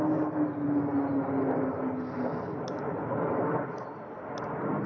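A pair of jet fighters, which the onlookers take for F-35s, flying high overhead: a continuous jet engine noise with a tone that slowly falls in pitch over the first two seconds or so.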